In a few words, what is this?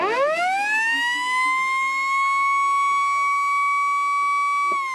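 siren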